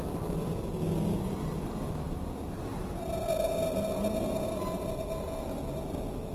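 Steady low rumble of a turning carousel heard from on board the ride, with a single higher steady tone held for about two seconds midway.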